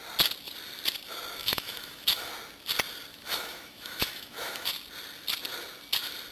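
Footsteps crunching through dry leaf litter on a forest path at a steady walking pace, about three steps every two seconds, with a few sharp crackles among them.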